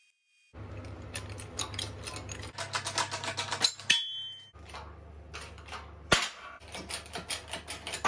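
Hydraulic shop press with a bottle jack pressing out a bearing, with a run of metallic clicks and knocks after about a second as the jack is worked. About two-thirds through comes one sharp, loud crack, the bang of the pressed-in part breaking free.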